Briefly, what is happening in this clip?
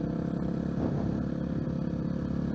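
Honda CRF450X dirt bike's single-cylinder four-stroke engine running at a steady, even pace under way.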